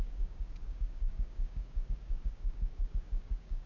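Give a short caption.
Wind buffeting the camera's microphone: an irregular low rumble with soft thumps and nothing higher above it.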